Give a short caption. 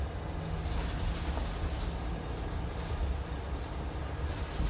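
Scania L94UB bus's five-cylinder diesel engine and ZF automatic driveline running, heard from inside the passenger saloon as a steady low drone with road noise. A few short bursts of hiss or rattle come through.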